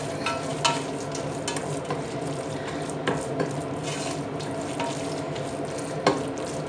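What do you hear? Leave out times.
Spatula stirring and scraping onions and spice masala frying in a stainless steel pressure cooker, with a steady sizzle and a few sharp scrapes and knocks against the pot.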